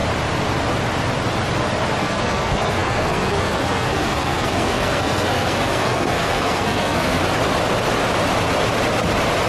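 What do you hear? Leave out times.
Stream water rushing over rocks and small cascades.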